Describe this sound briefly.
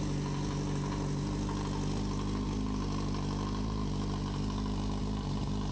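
A 2015 Honda CB1000R's inline-four engine idling steadily through an HP Corse aftermarket slip-on silencer.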